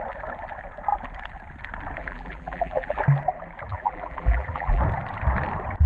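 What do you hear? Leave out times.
Underwater sound picked up through an action camera's waterproof housing on a coral reef: a steady watery hiss full of fine crackles.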